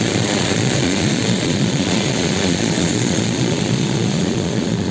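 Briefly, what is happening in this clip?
Electric commuter train passing close by at speed.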